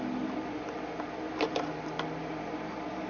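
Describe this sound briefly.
Scattered small clicks and taps of a pager's plastic case and circuit board being handled and pried apart, over a steady background hum.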